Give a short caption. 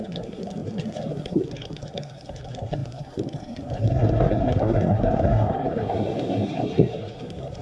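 Scuba diver breathing through a regulator underwater.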